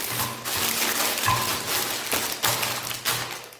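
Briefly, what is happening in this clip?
Foil-and-plastic Magnum ice cream bar wrappers crinkling and rustling as they are torn open and peeled off the bars.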